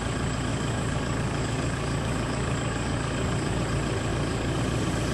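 Vehicle engine running steadily, with an even hiss of noise over it.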